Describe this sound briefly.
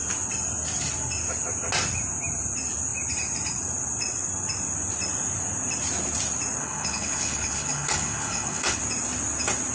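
Sharp knocks of a greater flameback woodpecker striking the mirror at its reflection.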